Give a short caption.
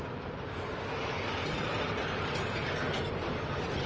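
Double-stack container freight train rolling past at close range: a steady rumble of steel wheels on rail.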